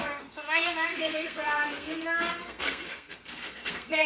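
High-pitched voices talking indistinctly, with no clear words.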